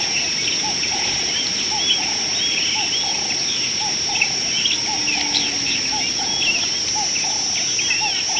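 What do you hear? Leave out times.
Wild birds chirping and calling densely, with a quick repeated lower note throughout and a steady high-pitched whine over it.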